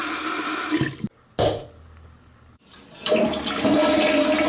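Bathroom sink faucet running, cut off about a second in. After a short quiet spell, a toilet flushes from about three seconds in: water rushing steadily, with a faint steady tone in it.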